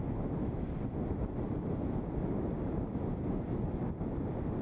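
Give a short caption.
Ocean surf with a steady, deep rushing roar and no separate crashes standing out.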